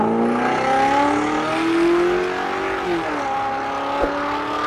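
Car engine revving under load, its pitch climbing steadily, dropping briefly about three seconds in, then climbing again.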